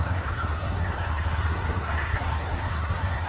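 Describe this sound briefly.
A flock of greater white-fronted geese calling continuously, many short, high calls overlapping, over a steady low hum.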